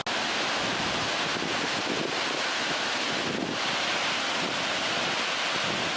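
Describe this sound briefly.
Steady rush of water from Fukuroda Falls, a large tiered waterfall.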